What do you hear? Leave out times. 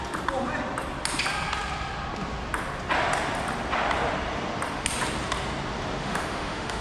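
Table tennis rally: the celluloid-plastic ball clicks sharply off rubber paddles and the tabletop in an irregular quick series.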